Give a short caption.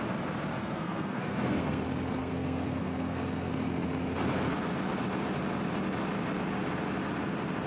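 Cockpit noise of a Robin HR200 light aircraft in flight: the piston engine and propeller drone steadily.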